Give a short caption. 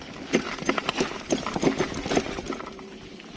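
Bicycle rattling over a rough dirt singletrack.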